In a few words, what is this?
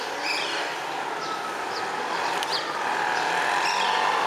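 road traffic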